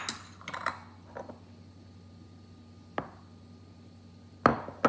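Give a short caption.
Kitchen knife knocking on a cutting board and slicing through cucumber, in irregular sharp knocks.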